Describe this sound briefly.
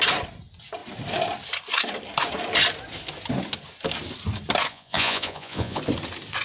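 Hand plastering trowel scraping and pressing wet cement mortar onto a concrete beam in repeated, irregular strokes, with scratchy scrapes and dull knocks.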